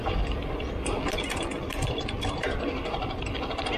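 Mountain bike rolling on a grooved concrete road: quick mechanical clicking and rattling from the bike, typical of the rear freewheel ticking while coasting, over a steady low rumble of tyres and wind.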